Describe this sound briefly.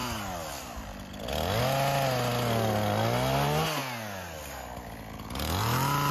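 Echo CS-4510 two-stroke chainsaw bucking a log.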